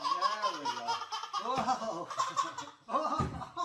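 A baby laughing hard in repeated bursts of belly laughter, the pitch swooping up and down, with short breaks for breath.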